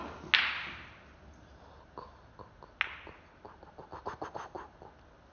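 Billiard cue tip striking the cue ball, then a sharp, louder clack as it hits an object ball. About two and a half seconds later another ball clack, followed by a quick run of light clicks as the balls knock and settle.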